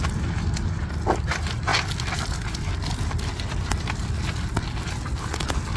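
Wet chenille microfiber wash mitt scrubbing a soapy alloy wheel: irregular soft squishes, rubs and clicks as it works around the spokes, with a sharper knock near the end, over a steady low hum.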